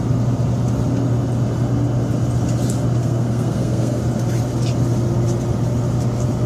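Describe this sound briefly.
Cabin sound of a Taiwan High Speed Rail 700T bullet train pulling out and accelerating: a steady low hum and rumble.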